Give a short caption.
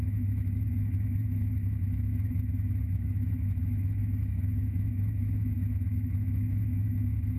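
Drag car engine idling loudly, heard from inside the cabin.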